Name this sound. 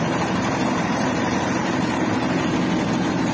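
soybean dehuller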